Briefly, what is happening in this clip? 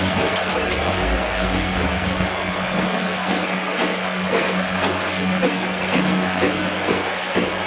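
Steady mechanical hum like a running fan.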